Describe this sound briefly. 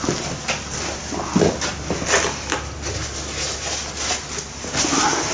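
Irregular light clicks and knocks of tools and metal parts being handled on a workbench.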